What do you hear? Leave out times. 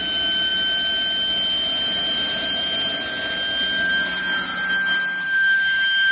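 Capstone C65 microturbine running: a steady rush of air with a high whine that climbs slowly in pitch.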